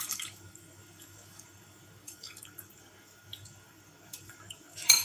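Metal tongs dropping cooked macaroni into a bowl of broth, with soft drips and small splashes. Two sharp clicks sound near the end.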